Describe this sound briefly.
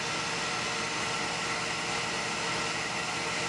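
Tormach PCNC 1100 CNC mill's spindle running as an end mill cuts a metal workpiece: a steady machine whine mixed with cutting noise.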